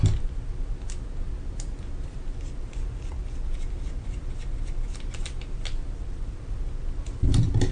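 Scattered light clicks and ticks of small hand tools against the plastic rotor and small parts of a spinning fishing reel, as a part is seated with a screwdriver. A louder cluster of handling knocks comes near the end.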